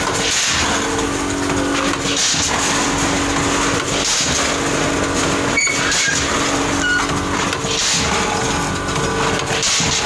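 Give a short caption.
Automatic multihead pouch packing machine running.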